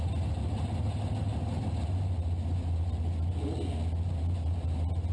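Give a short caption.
Drag-racing Camaro's engine heard from inside the cockpit.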